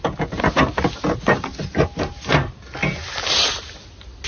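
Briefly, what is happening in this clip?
Handling sounds of camp gear: a Snow Peak flat burner being set into the aluminium IGT table's frame, and the table's aluminium top panels being lifted and moved. The sound is scattered light clicks, taps and scraping.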